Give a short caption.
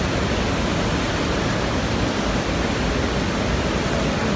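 Waterfall rushing.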